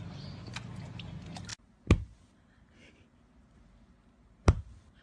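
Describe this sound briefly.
Water splashing and trickling in a stone basin, with small clicks and drips. This stops abruptly.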